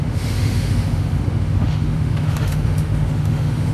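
A low steady hum, with a short breathy hiss about half a second in and a few faint clicks near the end.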